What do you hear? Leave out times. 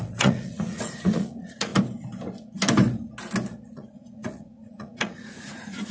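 Irregular metal clicks and knocks from hands working the rusty door-lock rods and latch inside a 1956 Chevrolet door. The lock mechanism is seized and does not free up.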